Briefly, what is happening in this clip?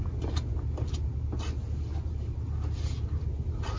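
Outdoor background: a steady low rumble, with a few short rustling crackles.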